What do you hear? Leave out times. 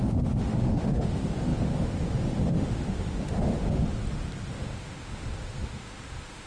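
Thunderstorm: a long roll of thunder rumbles low and loud.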